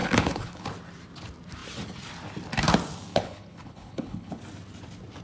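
Carpet and its foam pad being pulled back off a plywood subfloor, with two loud rasping tears, one just after the start and one about three seconds in, then a sharp click and a few lighter rustles.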